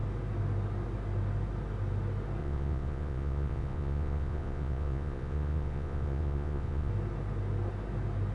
Calle San Pedro de Cardeña, Burgos, Spain - 2020-04-07 Room Tone: Kitchen
Part of my daily practice of listening not only outwards, but also inwards, towards my immediate surrondings. This is a room tone take of the sound of my kitchen.